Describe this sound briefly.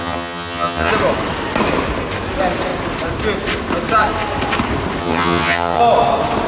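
Tennis balls being hit with rackets and bouncing on a clay court during a forehand feeding drill: irregular sharp pops.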